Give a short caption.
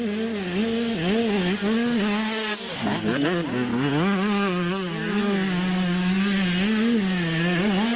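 Single-cylinder two-stroke engine of a 2003 Suzuki RM125 motocross bike being ridden hard.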